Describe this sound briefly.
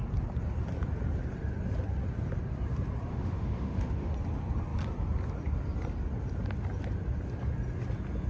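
Steady low rumble of city street ambience with distant traffic, heard on a body-worn camera while walking, with a few faint ticks.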